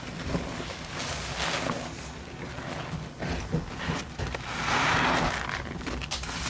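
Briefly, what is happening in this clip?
A large soap-soaked foam sponge squeezed by hand over a sink of sudsy water.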